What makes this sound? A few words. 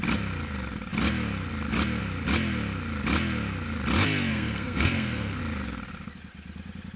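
motorcycle engine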